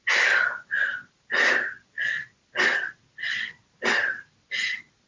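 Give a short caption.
A woman breathing hard and rhythmically through a set of push-ups: about a dozen short, quick breaths in and out.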